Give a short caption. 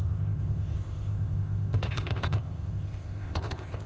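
Ratchet wrench clicking in short quick runs as the power steering reservoir is bolted back in place.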